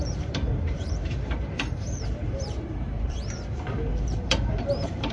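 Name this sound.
socket wrench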